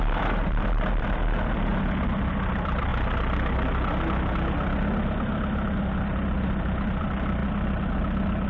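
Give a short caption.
1942 Fordson Model N's 4.4-litre four-cylinder petrol/TVO tractor engine running steadily at low speed.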